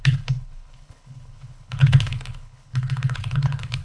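Typing on a computer keyboard: a few separate keystrokes at the start, then two quick runs of rapid keystrokes in the second half.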